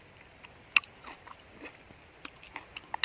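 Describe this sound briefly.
A person chewing cherries off a spoon: soft wet mouth clicks and smacks scattered through.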